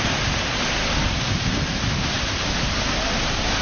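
Waterfall pouring onto rocks into a pool close by: a steady, loud rush of water.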